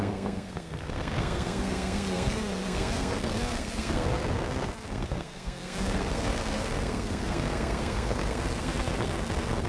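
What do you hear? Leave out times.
3DR Solo quadcopter's electric motors and propellers humming, heard from its own onboard camera, with wind noise.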